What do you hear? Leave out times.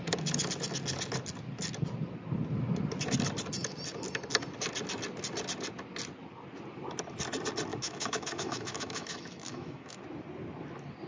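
Hand ratchet clicking in quick runs of strokes with short pauses between, as the bolts holding down the diesel fuel filter lid are screwed in.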